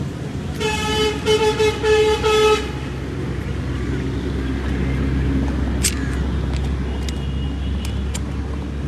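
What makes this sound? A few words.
vehicle horn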